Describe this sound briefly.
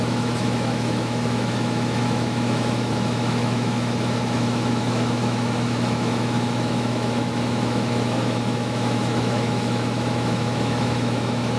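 Light propeller airplane's engine and propeller droning steadily in cruise, heard from inside the cabin, with a constant low hum and a fainter higher tone over a rushing noise.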